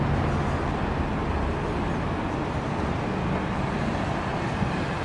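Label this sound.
vehicle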